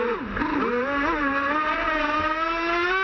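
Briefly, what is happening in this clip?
Electric RC speedboat's twin Lehner 1950/7 brushless motors whining under throttle.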